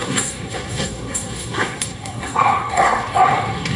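A dog whining, a wavering high-pitched whine in a few pulses starting a little past halfway, after a scatter of short clicks and knocks.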